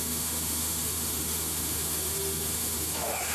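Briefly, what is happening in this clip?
Vertical milling machine running with a steady mechanical hum.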